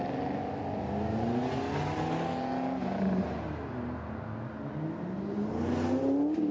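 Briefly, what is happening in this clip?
Car engines accelerating along a road.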